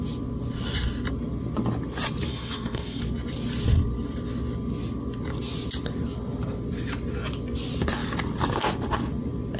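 Tarot cards being slid and picked out of a face-down spread on a table: scattered soft clicks and taps of card against card and tabletop, one sharper tap about six seconds in.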